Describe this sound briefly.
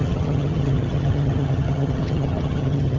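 Car's engine and tyre noise heard from inside the cabin while driving.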